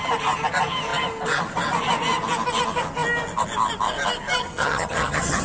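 A flock of domestic geese, white and grey-brown, honking and calling over one another in many short, repeated calls.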